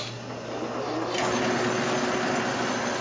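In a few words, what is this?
collator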